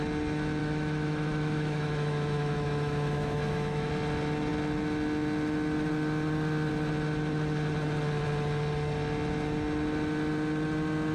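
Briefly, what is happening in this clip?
Small single-cylinder engine of a Bambino go-kart, heard from onboard, running flat out at a near-constant high pitch that creeps slowly upward with a few small dips and steps. A steady rush of wind and tyre noise runs under it.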